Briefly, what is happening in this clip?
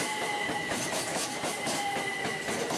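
Class 379 Stansted Express electric multiple unit passing alongside the platform, its wheels clattering rapidly over the rail joints.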